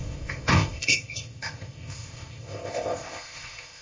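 Plastic shipping caps being pulled off a 3D printer's Z-axis frame: a sharp click just under a second in, a second click a moment later, then faint handling sounds.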